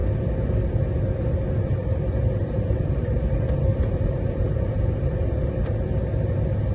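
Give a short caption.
Airliner cabin noise during the approach: a steady low noise of the engines and rushing air, with a constant hum running through it.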